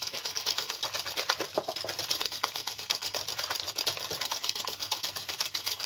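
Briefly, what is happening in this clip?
Hand wire whisk beating eggs, sugar and orange zest in a glass bowl: a rapid, steady clicking of the wires against the glass.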